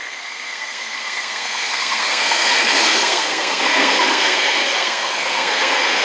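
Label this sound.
train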